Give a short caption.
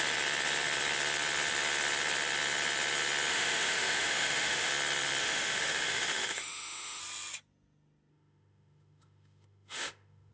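Ryobi 18V cordless SDS rotary hammer drill in hammer mode boring into brick. There are three long runs of drilling.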